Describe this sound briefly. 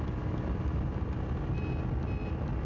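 Bajaj Avenger 150's single-cylinder engine pulling hard at highway speed.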